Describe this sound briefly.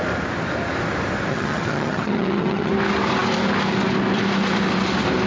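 Steady outdoor noise.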